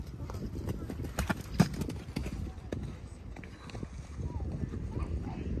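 Horse's hoofbeats on a sand arena, a run of muffled thuds with a few sharper knocks about a second and a half to two seconds in.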